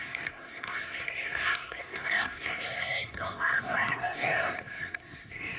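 High-pitched children's voices calling and chattering, with no clear words.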